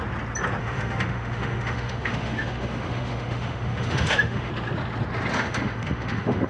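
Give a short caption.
Utility boom truck driving along a road, heard from its open cargo bed: a steady engine and road drone, with loaded gear and aluminium ladders rattling and knocking throughout.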